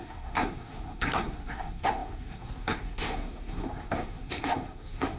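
Plastic spatula stirring diced vegetables and peas in a nonstick kadai, giving irregular scrapes and taps against the pan about once or twice a second.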